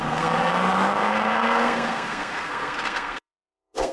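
Car engine revving up, its pitch rising for about a second and a half and then falling back before cutting off suddenly a little over three seconds in. A short thump follows near the end.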